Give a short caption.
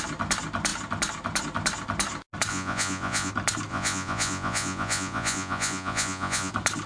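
A 12 cm single-cylinder four-stroke model diesel engine running at a steady speed.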